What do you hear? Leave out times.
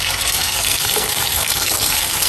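Eggs frying in hot oil in a wok over high heat: a steady sizzle full of fine crackling and popping.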